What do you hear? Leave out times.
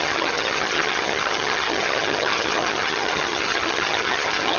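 Small rocky creek running over stones: a steady, even rush of flowing water.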